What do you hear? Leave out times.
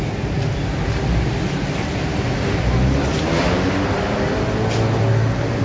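Steady city street traffic noise, with the drone of car and motorcycle engines.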